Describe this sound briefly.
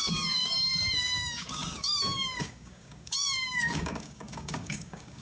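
Kittens meowing: one long, high-pitched meow.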